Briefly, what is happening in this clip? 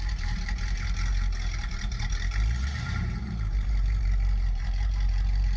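A 1978 Dodge truck's 440 big-block V8, running on a freshly rebuilt Thermoquad four-barrel carburetor, is revved briefly a couple of times.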